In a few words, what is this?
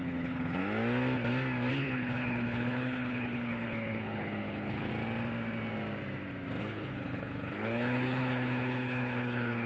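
snowmobile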